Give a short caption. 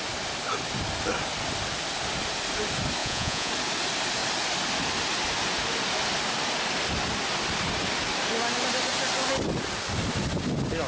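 A waterfall's steady rush, gradually growing louder, with faint voices of passers-by underneath.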